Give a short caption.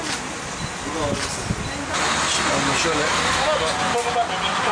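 Steady road traffic noise from vehicles, with people talking over it.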